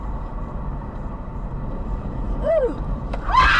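Steady road and engine noise from inside a moving car. Near the end, squealing like tyres skidding, then a sudden loud bang like a collision.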